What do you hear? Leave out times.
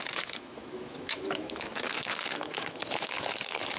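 Irregular bursts of dense crackling and rustling.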